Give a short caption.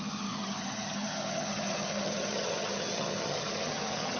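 Turbocharged diesel engine of a John Deere 6030 pro stock pulling tractor running hard.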